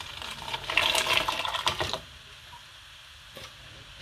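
Thick blended pepper and tomato purée pouring from a blender jug into an aluminium pot, loudest for about the first two seconds, then much quieter.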